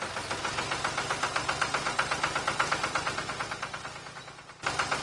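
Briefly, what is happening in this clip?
Tractor engine idling with an even, rapid chug.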